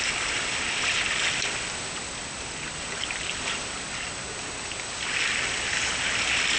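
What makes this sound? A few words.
water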